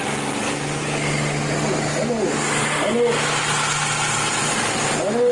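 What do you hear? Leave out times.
Two tractor diesel engines, a New Holland 3630 and a smaller blue tractor, running hard and steady under full load as they pull against each other on a chain.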